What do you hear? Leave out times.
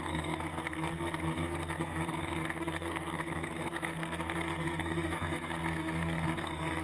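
DJI F550 hexacopter drone's six electric motors and propellers in flight, heard through the GoPro mounted on the drone. They make a loud, steady buzzing hum of several tones whose pitch wavers slightly as the motors adjust.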